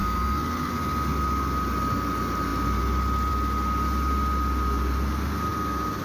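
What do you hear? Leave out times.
Caterpillar wheel loader's diesel engine running under load with a steady low rumble while it carries and lifts a bucket of crushed stone.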